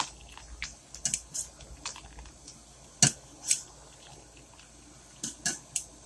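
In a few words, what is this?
strainer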